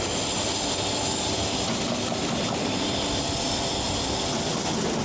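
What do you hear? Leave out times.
Full-automatic corrugated cardboard partition assembly machine running.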